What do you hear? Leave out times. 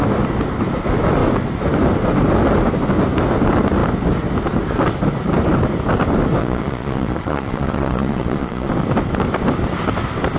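Moving local passenger train heard from its open doorway: a loud, steady rumble and clatter of wheels on the rails with wind, joined by the covered wagons of a goods train running alongside on the next track.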